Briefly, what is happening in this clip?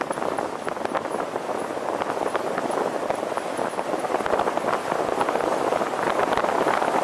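Road traffic noise.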